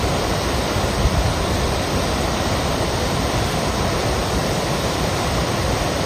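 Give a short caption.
Waterfall plunging into its pool.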